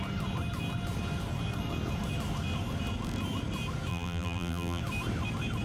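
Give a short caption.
A siren sweeping rapidly up and down in pitch, over the steady rumble of motorcycle engines.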